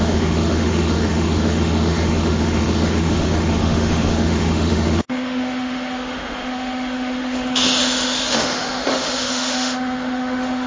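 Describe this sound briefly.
Heavy machinery running with a steady low hum.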